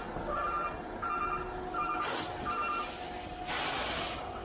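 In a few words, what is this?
backup alarm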